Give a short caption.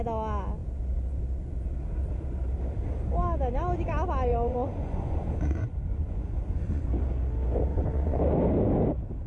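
Wind rushing over the camera's microphone in flight under a tandem paraglider, a steady heavy buffeting. Short voice sounds come through it now and then.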